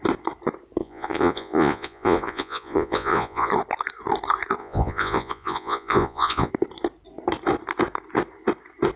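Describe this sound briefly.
Close-miked chewing and crunching of soft pressed chalk-and-clay "halva" coated in wet kaolin clay paste.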